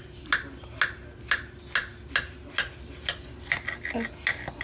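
A knife sawing through the crisp baked lattice crust of a blueberry pie, a sharp crunch on each stroke, about two a second in a steady rhythm. A faint steady hum runs underneath.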